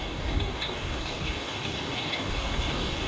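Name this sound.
nut and bolt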